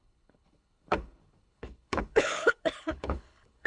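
A knock about a second in, then a run of harsh coughs in quick succession: a person coughing at a foul stench.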